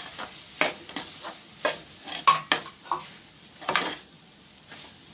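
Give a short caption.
Spatula stirring scrambled egg into fried masala in a kadai.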